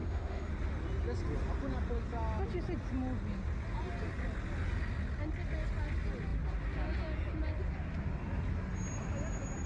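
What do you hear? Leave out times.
Busy night-time city street: steady traffic rumble from cars and buses crawling past, with passers-by talking nearby.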